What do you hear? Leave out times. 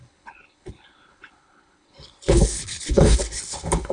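A hand scrubbing the soapy, detergent-covered plastic of a twin-tub washing machine in quick, irregular strokes.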